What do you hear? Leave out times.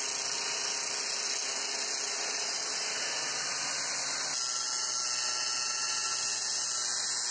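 Electric angle grinder running steadily with its disc pressed against a rusty brake disc on the car's hub, grinding the rust off the braking surface.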